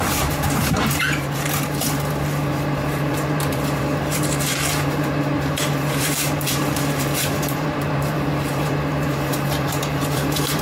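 Crinkling and rustling of clear plastic grow bags and dry white millet grain as it is handled and scooped, with the sharpest rustles about half a second in and near the end, over a steady low hum.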